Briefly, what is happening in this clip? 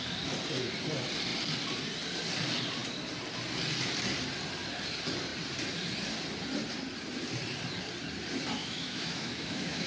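Trans Am-class slot cars racing on a multi-lane track.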